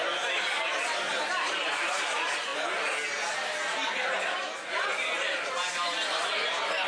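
Busy bar chatter: many voices talking over one another, with no single speaker standing out.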